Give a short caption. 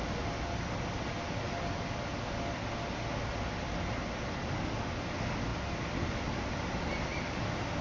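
Keio Line electric commuter train running between stations, heard from inside the passenger car.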